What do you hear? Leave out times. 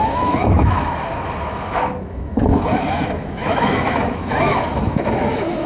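Radio-controlled monster truck's motor whining up and down in pitch with the throttle.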